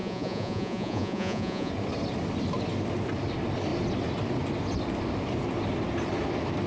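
Steady, unbroken rumble of city street and construction-site noise, with a faint low hum and a few faint ticks.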